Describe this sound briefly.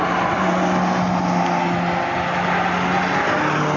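Car engines on a race track.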